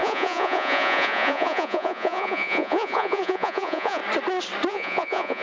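Peugeot 106 F2000 rally car's four-cylinder engine at full throttle, heard from inside the cabin, its pitch climbing and dropping repeatedly as it is driven flat out.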